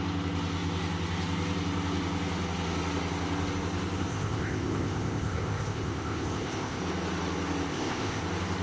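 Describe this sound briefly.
Kubota BX2230 compact tractor's three-cylinder diesel engine running steadily.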